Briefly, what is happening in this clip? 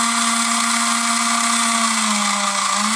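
Small electric lift motor and gearing of a converted AMEWI RC forklift, moving the forks with a model boat hull on them.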